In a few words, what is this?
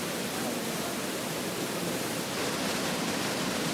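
waterfall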